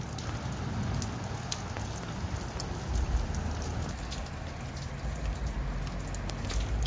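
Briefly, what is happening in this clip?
A rain shower falling steadily.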